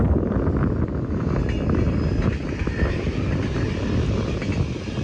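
TER 2N NG (Z 24500) electric multiple unit running past, a steady rumble with a faint whine over it, with strong wind on the microphone.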